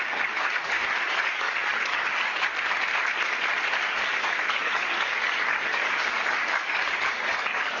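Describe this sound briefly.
Audience applauding: dense, even clapping from many hands that starts abruptly and holds steady.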